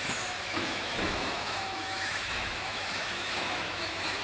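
Radio-controlled 1/10-scale 2WD electric buggies racing on a dirt track: a steady hiss of motors and tyres, with a short whine a little past one and a half seconds in. A brief sharp knock comes at the very end.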